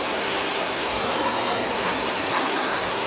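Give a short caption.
Rainforest-hall ambience: a steady soft hiss.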